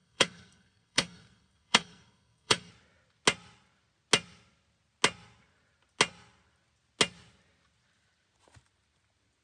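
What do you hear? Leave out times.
Hammer blows driving a nut-extractor socket onto a stuck nut on a bus wheel hub.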